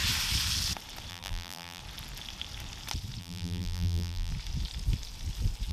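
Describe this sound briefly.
Stuffed trout sizzling in hot fat in a cast-iron skillet over a campfire.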